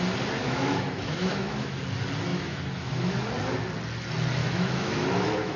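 Engines of several demolition derby cars running at once, revving up and down over one another in a loud, continuous din.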